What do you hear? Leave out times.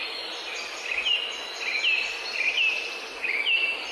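Small birds singing over a steady background hiss.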